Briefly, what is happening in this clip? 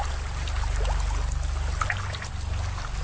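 Running, trickling water over a steady low rumble, with a few short sharp blips.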